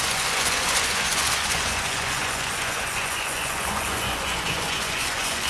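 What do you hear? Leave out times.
O-gauge Lionel and Marx toy trains running on three-rail track: a steady whir of the electric motors and rattle of wheels on the rails.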